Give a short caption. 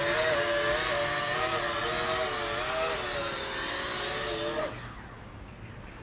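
Small electric motors of a toy RC fighter jet whining steadily in flight, the pitch wavering slightly as the throttle shifts.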